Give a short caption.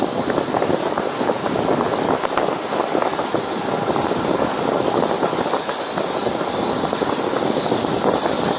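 Wind and tyre noise of a road bicycle riding at speed: a steady, rough, crackling rush with a thin high hiss above it.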